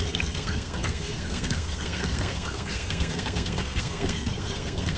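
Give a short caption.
Liquid clay slip pouring from a hose into a plaster toilet mould, a steady splashing and trickling as the mould fills.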